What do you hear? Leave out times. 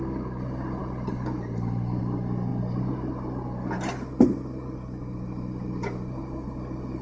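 John Deere 17D mini excavator's engine running steadily as its hydraulics work the bucket and thumb, the engine note shifting slightly under load.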